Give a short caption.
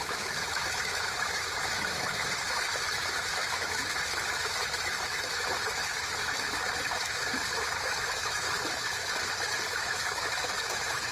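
Water of a garden pond's small waterfall trickling and splashing steadily into the pond.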